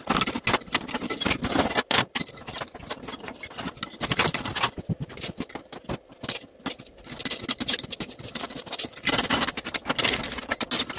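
Screwdriver scraping and picking caked carbon out of a diesel heater's steel burn chamber: irregular scratching and small metal clicks, with a sharp knock about two seconds in and another near the end.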